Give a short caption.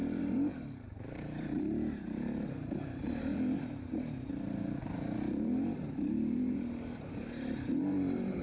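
Enduro dirt bike engine heard close from on board, revving up and down constantly as the throttle is worked, with short dips where the rider backs off.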